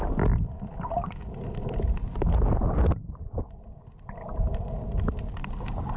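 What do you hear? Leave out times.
Muffled underwater rumble and water noise picked up by an action camera in its waterproof housing as a diver swims over the reef.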